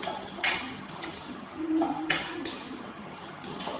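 Blue plastic spoon stirring chopped food in a ceramic bowl, scraping and knocking against the bowl in a few sharp clicks about a second and a half apart.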